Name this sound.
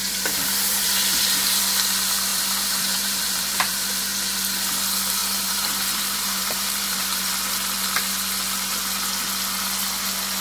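frying meat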